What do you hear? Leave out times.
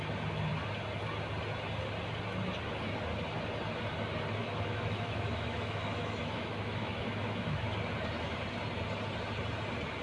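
Heavy truck's diesel engine running steadily at low speed, heard from inside the cab as the truck creeps along; a constant low drone.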